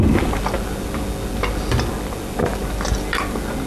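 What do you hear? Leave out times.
A person chewing food close to the microphone, with scattered wet mouth clicks and smacks.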